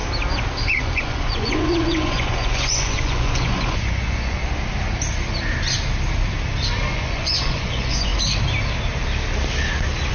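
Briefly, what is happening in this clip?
Field Marshal 6 hp single-cylinder water-cooled diesel engine, a slow-speed Lister CS type, running steadily at low speed of about 650 rpm with a low, even thudding. Birds chirp briefly over it.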